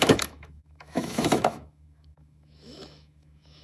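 Hard plastic toy parts being handled, rattling and clicking in two short bursts about a second apart.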